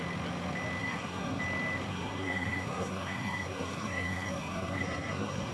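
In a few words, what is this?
reversing alarm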